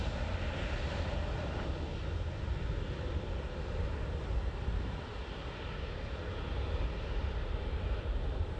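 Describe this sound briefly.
Boeing 737-800's CFM56-7B jet engines spooling up for takeoff.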